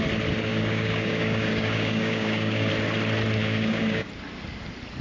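Outboard motor of a motorboat running at a steady pitch, with water and wind hiss. It cuts off abruptly about four seconds in, leaving wind on the microphone.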